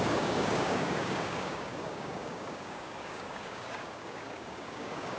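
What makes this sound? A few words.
ocean waves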